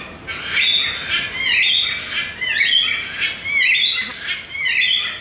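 Blue-and-gold macaw squawking, a steady run of loud, harsh calls about two a second.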